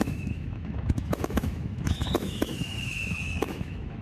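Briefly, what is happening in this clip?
Aerial fireworks display: a rapid barrage of shell bursts going off, bangs and crackle over a continuous low rumble.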